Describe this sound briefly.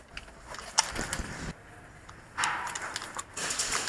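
An airsoft player moving with a rifle: scattered sharp clicks and knocks over rustling noise.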